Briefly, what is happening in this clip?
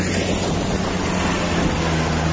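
Crawler-tracked rice combine harvester running close by: its engine drones steadily at an even low pitch under a broad, constant machine noise.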